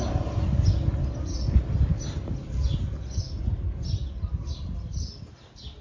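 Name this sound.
chirping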